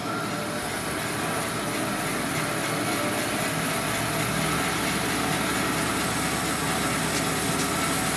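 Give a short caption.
A vehicle driving.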